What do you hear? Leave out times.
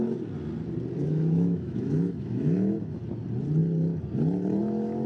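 Big-block Ford V8 in an OBS Ford mud truck revving hard as it bogs through a mud pit.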